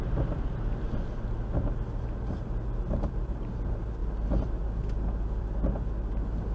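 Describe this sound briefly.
A Land Rover's engine and tyre noise heard from inside the cabin as it drives through flooded streets, a steady low rumble.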